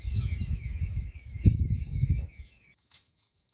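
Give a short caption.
Birds chirping in a fast, steady run of short, repeated calls, over loud, uneven low rumbles of wind buffeting the microphone.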